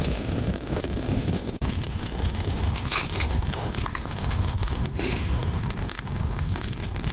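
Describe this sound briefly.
Small kindling fire of birch bark and twigs crackling in a steel fire pit, with many small sharp snaps and cracks as sticks are laid over it, against a steady low rumble.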